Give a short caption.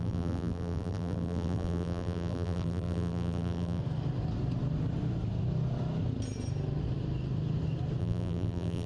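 A steady low engine drone.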